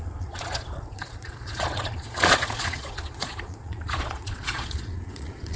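Water sloshing and splashing in irregular bursts as a cast net is hauled in by hand at the water's edge, the loudest splash about two and a half seconds in, with a sharp click just after the start. A steady low rumble runs underneath.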